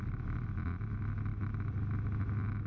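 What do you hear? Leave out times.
Vehicle engine running at a steady cruise, a loud even low drone mixed with wind and tyre noise.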